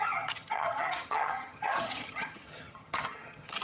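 Pit bull terrier barking and whining, about four loud calls in the first two and a half seconds, followed by a couple of sharp clicks.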